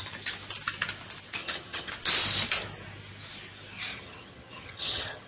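Computer keyboard keys tapped in a quick run as a password is typed, then one louder key or button hit about two seconds in, followed by a few faint taps.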